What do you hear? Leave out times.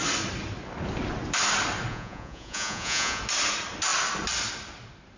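A sabre bout on a wooden hall floor: about seven sharp scuffs and knocks from fencers' feet and training sabres meeting.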